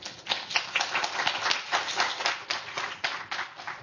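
Audience applauding, a dense patter of hand claps that tails off near the end.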